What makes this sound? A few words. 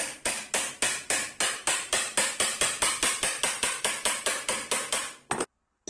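hammer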